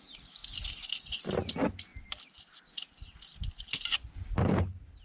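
Handling sounds of electric fence wire and pliers being worked at the spool: a string of clicks, knocks and rustles, the loudest knock a little past the middle and another near the end.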